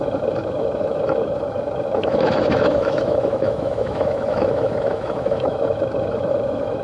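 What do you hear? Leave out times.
Steady drone of a bus's engine and tyres, heard inside the cabin while it drives at speed on an expressway, with scattered rattles and knocks.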